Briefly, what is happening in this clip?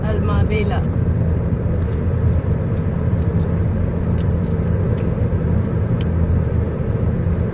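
Steady road and engine rumble inside a car's cabin while driving at expressway speed.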